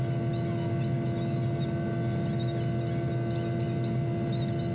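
Cat 259D3 compact track loader's diesel engine running at a steady speed: a constant drone with steady humming tones. Faint short high chirps are heard over it.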